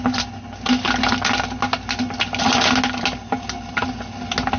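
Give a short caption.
Plastic packaging of a bag of frozen mandu crinkling in irregular bursts as it is handled and opened, over a faint steady hum.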